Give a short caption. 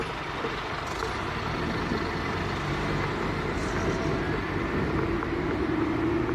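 Car engine and road noise, steady while the car waits.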